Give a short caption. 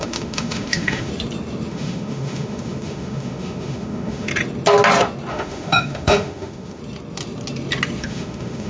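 Eggs knocked against the rim of a glass mixing bowl and cracked open one after another.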